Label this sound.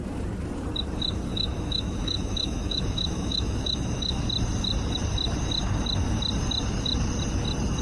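cricket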